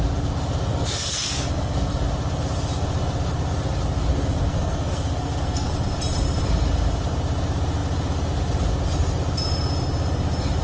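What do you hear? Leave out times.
A faint low rumble.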